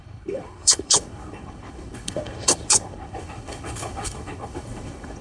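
A Bhote Kukur dog panting softly. Two pairs of sharp clicks stand out above it, one about half a second in and one near two and a half seconds in.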